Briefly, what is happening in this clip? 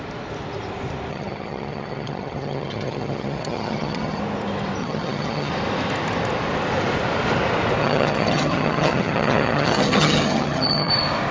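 Heavy road traffic passing close by: diesel trucks and cars with steady tyre noise on a busy road.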